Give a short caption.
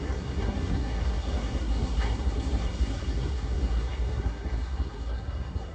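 A GE Dash 9-40CW diesel locomotive running light.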